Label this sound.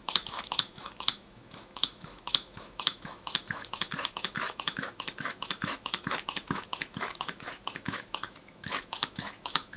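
aerosol can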